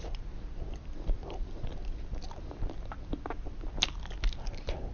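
A person chewing taro (pidalu) with the mouth close to the microphone, with many small mouth clicks and a sharper click about four seconds in.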